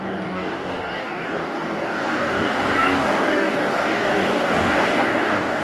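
Outdoor city ambience: a steady rushing noise that swells from about one and a half seconds in and eases a little near the end, over the scattered chatter of a crowd.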